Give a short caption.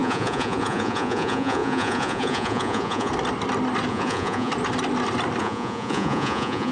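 Diesel engine of a Hino rear-loading garbage truck with a New Way Viper packer body, rising in pitch and dropping back several times as the packer cycles.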